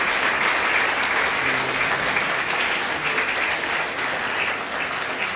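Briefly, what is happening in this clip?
Audience applauding. It swells right away, holds steady.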